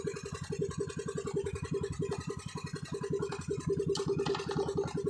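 Small engine of a motorized outrigger boat running steadily at trolling speed, a rapid, even chugging beat.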